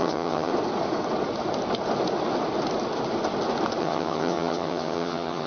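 Heavy thunderstorm rain pouring steadily onto pavement, a dense even hiss with scattered sharp ticks of individual drops.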